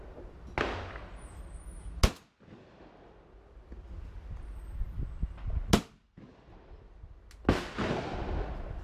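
Shotgun fired twice at clay targets: two sharp, close shots about four seconds apart, the first the loudest. Duller shots with longer, fading tails come about half a second in and again near the end.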